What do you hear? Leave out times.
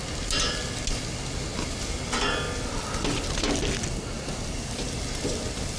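Vegetables sizzling on a hot grill grate, with metal tongs clicking against the grate several times as lettuce and radicchio are laid on.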